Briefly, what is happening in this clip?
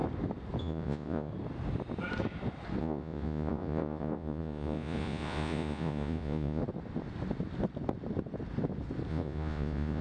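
Wind buffeting the camera's microphone: a loud, continuous rumble.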